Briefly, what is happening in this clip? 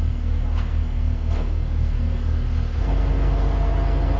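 Diesel engines of two compact track loaders running steadily under load while carrying a garage, with a few sharp knocks and creaks.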